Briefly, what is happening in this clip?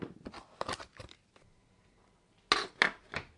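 Short plastic clicks and knocks as the plastic vanity-mirror unit of a VW T5/T6 sun visor is prised out of the visor's foam body and handled.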